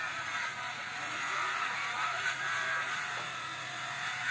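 A motor engine running steadily, its pitch wavering slightly up and down.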